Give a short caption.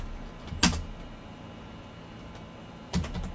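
Computer keyboard keys pressed one at a time: about six separate keystrokes.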